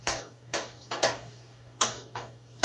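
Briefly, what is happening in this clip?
Kitchen clatter: items and containers knocked, set down and handled on a counter and in a cupboard, with irregular knocks and clicks, busiest in two flurries, over a steady low hum.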